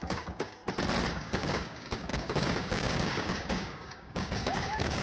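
Aerial fireworks exploding in a rapid barrage: many sharp bangs overlapping with hardly a gap.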